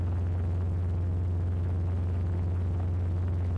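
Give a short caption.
Robinson R22 Beta II helicopter running with its rotor turning, heard inside the cabin: a loud, steady low drone from the four-cylinder Lycoming piston engine and the rotor.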